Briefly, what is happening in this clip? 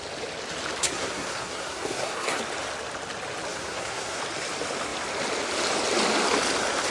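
Small sea waves washing over and draining off the rocks at the edge of a breakwater.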